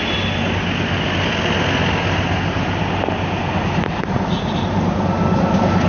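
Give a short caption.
Darjeeling Himalayan Railway diesel toy train running past.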